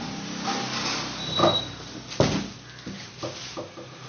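Cardboard cartons being handled: rustling and a few knocks and thumps as the boxed machine is lifted by its plastic carry handle and set down, with the loudest thump about two and a half seconds in.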